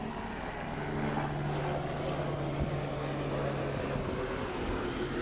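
Small-block Chevy 350 V8 running steadily at idle through dual straight-pipe exhaust, an even low drone.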